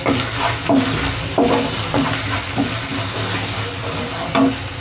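Wooden spatula stirring and scraping onions and spices frying in oil in a non-stick pan, with a light sizzle. Several short scrapes, the strongest about one and a half seconds in and near the end.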